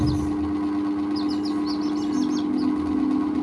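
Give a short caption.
Chicks peeping.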